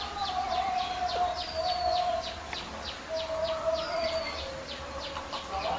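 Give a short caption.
A bird chirping in the background.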